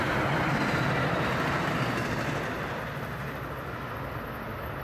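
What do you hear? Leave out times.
Diesel-hauled MBTA commuter rail train passing close by: a low rumble builds.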